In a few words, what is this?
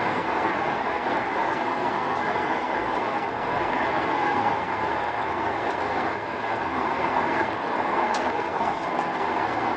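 train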